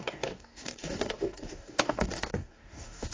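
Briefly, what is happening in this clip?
Irregular knocks and clatter of a metal bagger-kit frame and brackets being handled and pulled out of a cardboard box.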